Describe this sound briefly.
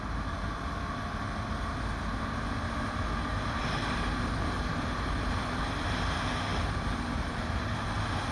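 Motorcycle running on the road, heard from an onboard camera.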